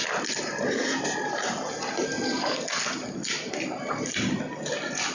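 Close-miked chewing and lip-smacking of people eating braised pork ribs by hand: irregular sharp smacks and clicks, a few each second.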